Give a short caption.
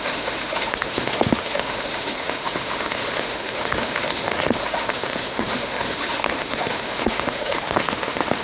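Heavy rain falling steadily, with frequent sharp taps of drops striking close surfaces.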